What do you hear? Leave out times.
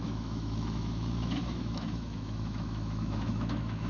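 JCB 3DX backhoe loader's diesel engine working under load.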